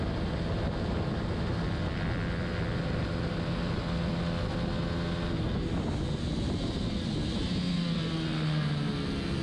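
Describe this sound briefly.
Honda CBR125R's single-cylinder four-stroke engine running near the limit.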